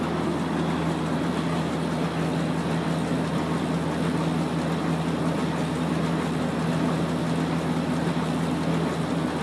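Heidelberg QM-DI direct-imaging offset press under power, running with a steady mechanical hum and low drone that does not change.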